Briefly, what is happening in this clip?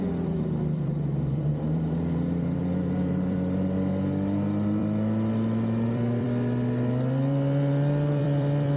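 Snowmobile engine running steadily at trail speed.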